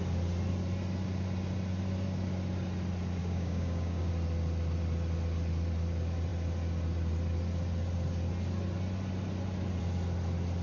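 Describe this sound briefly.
Komatsu PC210 excavator's diesel engine running steadily under load while towing, a loud, deep drone.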